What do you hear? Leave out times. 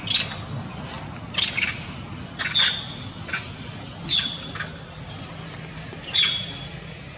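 A steady high-pitched insect drone.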